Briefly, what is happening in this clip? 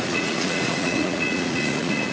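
Train cars rolling past close by: a steady rumble and rattle of wheels on rail with faint regular clicks at the rail joints. A thin, high, steady whine runs under it.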